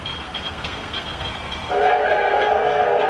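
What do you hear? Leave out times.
Two R class Hudson steam locomotives approaching double-headed with a passenger train.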